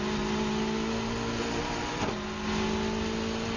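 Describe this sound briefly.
Caterham 420R race car's engine, heard from the open cockpit, pulling hard through the gears.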